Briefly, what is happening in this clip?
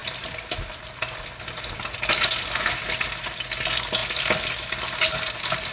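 Spam slices sizzling steadily in a nonstick frying pan, a constant hiss dotted with small spitting crackles. A few sharper clicks come as the slices are turned over with wooden tongs.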